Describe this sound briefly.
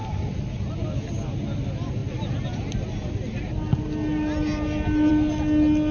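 Distant voices and shouts on an outdoor football pitch over a low rumble.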